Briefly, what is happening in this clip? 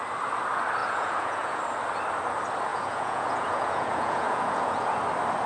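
Outdoor ambience.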